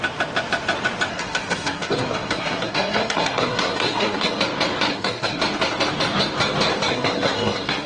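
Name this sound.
hydraulic breaker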